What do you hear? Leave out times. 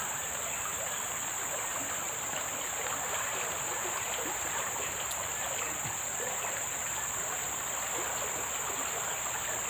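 Flowing river water, a continuous even hiss with no breaks, with a steady high-pitched tone above it.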